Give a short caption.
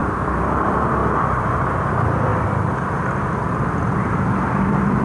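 Yamaha motorbike's small engine running while being ridden through traffic, with steady wind and road noise over it; the engine note shifts up and down with the throttle.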